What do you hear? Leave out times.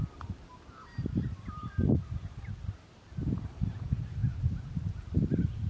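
Wind buffeting the microphone in irregular gusts.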